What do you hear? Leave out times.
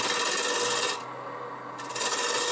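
Wood lathe running while a turning tool scrapes the rim of a spinning wooden disc to true it up before sandpaper goes on. The scraping comes in repeated passes with short pauses, over a steady motor hum.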